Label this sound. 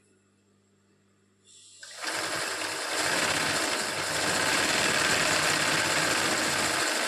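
sewing machine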